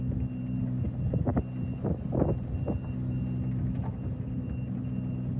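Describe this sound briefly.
Kubota U25 mini excavator's 21 hp diesel engine running as the machine travels on its rubber tracks.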